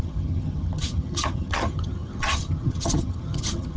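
A small sponge dabbing paint through a mylar stencil onto the embossed brick wall of a model house: about six short dabs, irregularly spaced.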